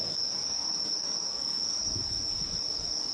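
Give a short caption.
Steady high-pitched trill of crickets, with distant fireworks shells bursting as low thuds.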